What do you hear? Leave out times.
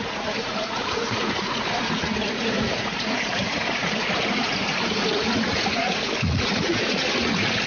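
Steady rush of running water, like a small stream or trickle, growing gradually louder.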